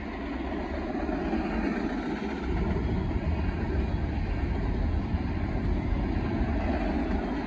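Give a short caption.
Freight train cars rolling past at speed.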